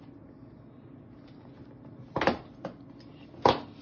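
A small cardboard box being cut open and handled on a wooden table: two sharp knocks, the second about a second and a quarter after the first, with a lighter tap between them.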